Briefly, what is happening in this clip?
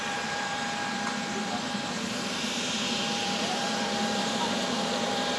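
Dassault Falcon 7X's three turbofan engines running, a steady high whine over a rushing hiss that grows gradually louder as the jet moves along the runway.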